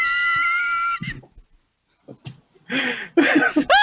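High-pitched, squealing laughter from men cracking up at a joke. A long wheezy squeal breaks off about a second in; after a short pause come a few gasping laugh bursts, then another high squeal near the end.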